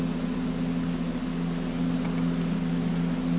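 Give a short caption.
Steady hum and rushing air of a running fan or blower, with two strong hum tones.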